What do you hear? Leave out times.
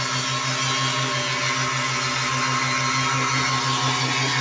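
Small 12–24 V DC motor of a mini wood lathe running steadily, with a hand chisel scraping the spinning wooden workpiece.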